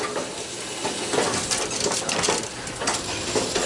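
Bowling pins and the pinsetter clattering after a throw: a run of scattered knocks and rattles.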